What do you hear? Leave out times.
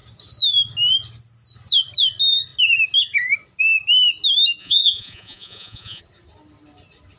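Male oriental magpie-robin singing: three bursts of varied whistled phrases, quick notes sliding up and down, with short pauses between them.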